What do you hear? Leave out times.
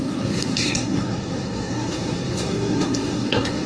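Scattered sharp clicks and clinks at irregular intervals over a steady low hum.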